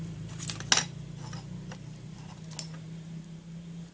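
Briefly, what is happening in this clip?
Hand tools and a small circuit board handled on a workbench: a few light metallic clicks and clinks.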